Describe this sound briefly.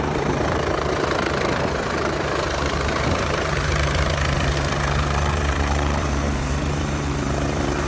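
A helicopter running close by: a loud, steady rotor and engine thrum with a thin high whine.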